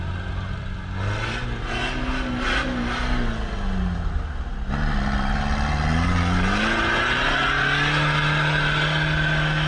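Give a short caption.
Off-road pickup truck's engine revving hard as it climbs a muddy slope.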